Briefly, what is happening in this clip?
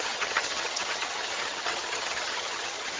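Steady rain: a dense, even hiss of falling rain with many individual drops ticking through it.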